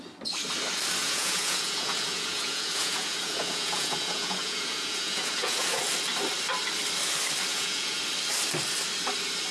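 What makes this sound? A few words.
water tap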